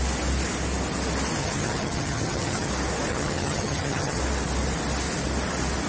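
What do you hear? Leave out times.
Steady rushing wind and water noise aboard a boat under way, with a low rumble that swells and fades as the wind buffets the microphone.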